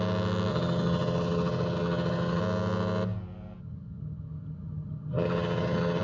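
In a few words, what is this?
ship horn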